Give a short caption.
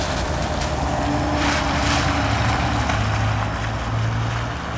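CSX diesel-electric locomotive running and moving slowly along the track, a steady low rumble throughout.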